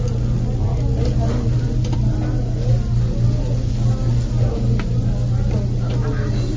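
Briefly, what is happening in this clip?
Food being stirred and mixed with a utensil in a dish, with scattered light clicks of the utensil against the dish over a steady low hum.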